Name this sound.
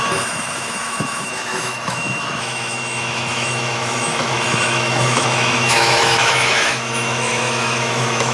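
mortiser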